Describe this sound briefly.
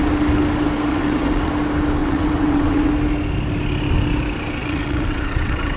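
Steady mechanical hum with a low rumble and one constant droning tone, like a motor or fan running outdoors; it cuts in and out abruptly.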